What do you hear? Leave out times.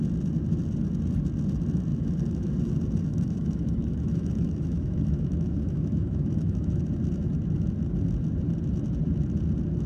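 Cabin noise of a Boeing 737-800 on its takeoff roll and lift-off: its CFM56-7B turbofan engines at takeoff thrust, heard from inside the cabin over the wing as a loud, steady, deep noise.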